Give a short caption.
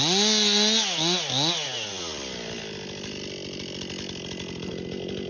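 Stihl MS 261 C-M two-stroke chainsaw cutting through a large downed white pine log. The engine revs up to full throttle in several runs and drops back between them.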